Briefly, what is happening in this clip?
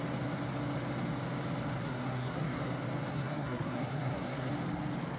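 Diesel engine of a large tracked BZI Xtreme telehandler running steadily.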